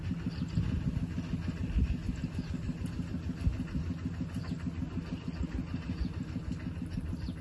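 An engine running steadily, heard as a low, even hum, with a few faint high chirps over it.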